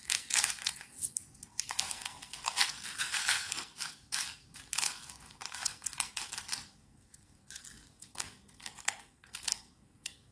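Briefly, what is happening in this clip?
A small clear plastic packet being crinkled and torn open by hand, in irregular crackly bursts.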